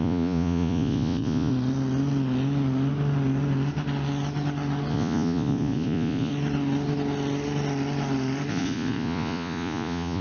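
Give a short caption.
Tractor-pulling tractor's diesel engine running flat out under load as it drags a weight-transfer sled, loud and steady in pitch.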